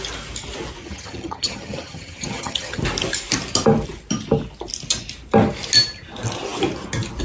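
Close-up eating sounds: slurping and chewing of chicken hotpot broth and rice noodles, with a few short utensil clicks against a bowl.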